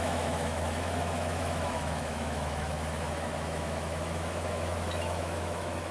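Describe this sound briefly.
Kubota L4508 tractor's four-cylinder diesel engine running steadily under load as it tills a flooded rice paddy on cage wheels, slowly getting fainter.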